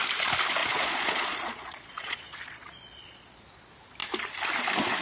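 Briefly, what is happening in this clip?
Water splashing as a dog and a person wade through a shallow creek, in two stretches.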